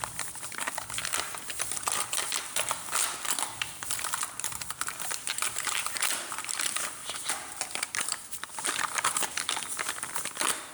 Sound effects > Human sounds and actions
OBJECTFashion makeup cloth disaster looking makeup bag NMRV FSC2
Looking inside of a makeup bag Makeup unorganized and desperate movements
Bag, Heavy, makeup